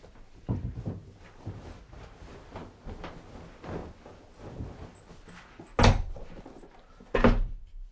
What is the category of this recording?
Sound effects > Objects / House appliances